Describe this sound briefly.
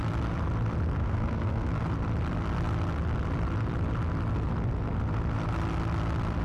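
KTM 790 Duke's parallel-twin engine through its stock exhaust, running at steady road speed. The engine note holds level for stretches and steps to a new pitch several times as the throttle and gears change.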